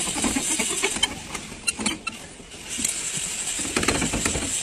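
Light metal clicks and taps of a screwdriver and hands on truck alternator parts clamped in a steel bench vise, over a steady running vehicle engine that eases off briefly midway.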